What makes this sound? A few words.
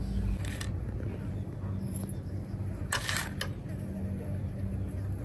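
spoon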